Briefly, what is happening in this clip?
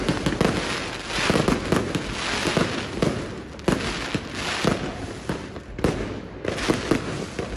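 Aerial fireworks going off: a dense, irregular run of sharp bangs and crackles, many overlapping, with no pause.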